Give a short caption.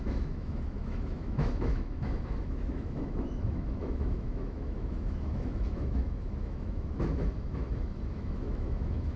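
Class 717 electric train running through a tunnel, heard from inside the carriage: a steady low rumble with occasional sharp clicks from the wheels.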